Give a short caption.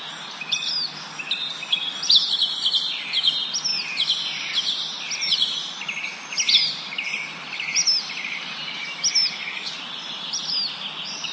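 Birds calling outdoors.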